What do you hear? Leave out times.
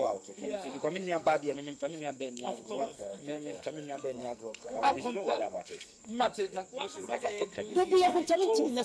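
People talking back and forth, over a steady high-pitched insect-like chirring that runs on unbroken behind the voices.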